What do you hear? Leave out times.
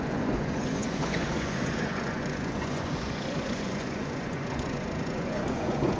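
Steady engine and road noise of a car driving, heard from inside the cabin.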